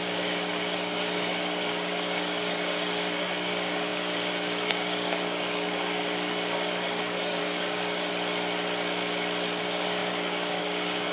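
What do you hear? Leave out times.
A steady electrical hum: several low steady tones under an even hiss.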